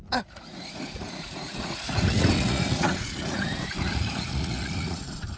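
Electric 1/8-scale RC monster truck running across dirt under throttle, a short knock just after the start, then its motor and tyres on the dirt growing louder from about two seconds in.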